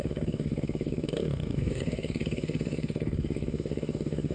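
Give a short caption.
Dirt bike engine running while being ridden, heard close up from the rider's helmet, its pitch shifting up and down several times as the engine speed changes.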